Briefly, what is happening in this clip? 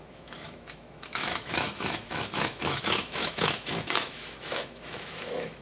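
Serrated bread knife sawing through a crisp-crusted breakfast roll.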